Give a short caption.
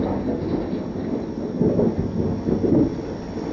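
Thunder over steady rain.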